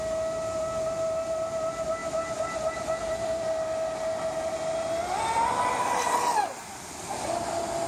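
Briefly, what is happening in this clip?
RC catamaran boat's motor running at speed with a steady high whine.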